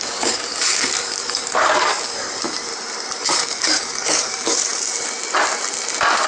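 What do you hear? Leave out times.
Pieces of sausage sizzling in hot oil in a stainless steel frying pan, a steady high hiss. Repeated sharp clicks and taps of a utensil against the pan as the pieces are lifted out.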